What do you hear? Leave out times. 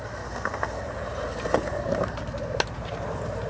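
Skateboard wheels rolling on the concrete of a skatepark bowl.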